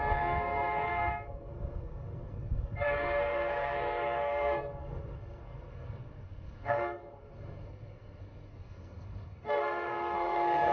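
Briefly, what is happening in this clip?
Commuter train horn sounding the grade-crossing signal: two long blasts, a short one and a final long one, each a steady chord of several tones.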